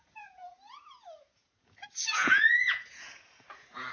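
A child's loud scream about two seconds in, its pitch sweeping up and then dropping away within about a second. Before it, a child's voice glides softly up and down.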